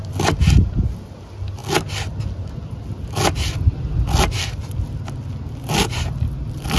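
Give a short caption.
Knife chopping fresh coriander on a wooden cutting board.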